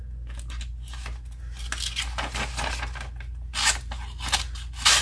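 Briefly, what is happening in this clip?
The short blade of a Rough Ryder Tadpole pocket knife slicing into a sheet of notebook paper.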